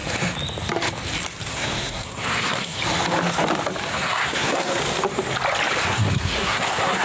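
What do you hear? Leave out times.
Footsteps swishing and splashing through tall wet grass and shallow water, with a steady high hiss underneath.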